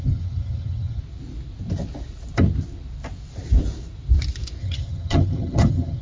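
Scattered clicks and knocks of hand tools and metal hardware being handled at a car battery while the battery terminals are refitted, the loudest knock about two and a half seconds in.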